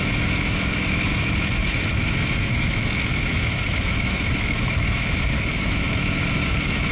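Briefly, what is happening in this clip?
1931 Indian 101 Scout's flathead V-twin engine running under way.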